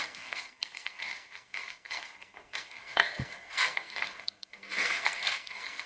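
Wrapping paper rustling and tearing as a many-layered gift is unwrapped by hand, with a single knock about three seconds in.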